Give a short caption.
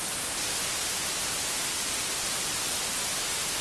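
Steady static hiss from a VHS tape transfer, strongest in the highs, with no other sound over it.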